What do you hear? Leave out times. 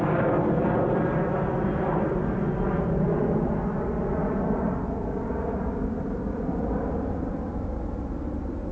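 Jet engines of a departing Southwest Airlines Boeing 737 climbing overhead.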